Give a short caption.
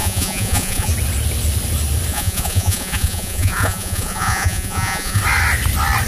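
Short, harsh bird calls repeated in runs.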